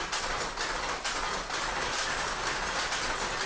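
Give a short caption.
A row of belt-driven cotton power looms running.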